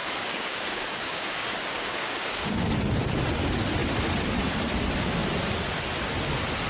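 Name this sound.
thunderstorm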